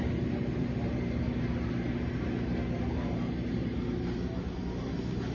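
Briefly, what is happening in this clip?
Tunnel car wash machinery running: spinning brush curtains and their motors making a steady low hum and rumble, muffled through the viewing-window glass.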